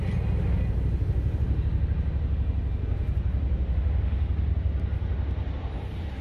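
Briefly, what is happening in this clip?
Zongshen 190 single-cylinder pit-bike engine idling with a steady, fast low pulsing rumble.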